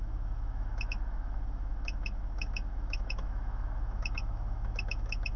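About seven pairs of short, sharp ticks at uneven intervals from the Ford F-150 police truck's Whelen emergency lighting system as its front scene lighting is worked, over a steady low hum.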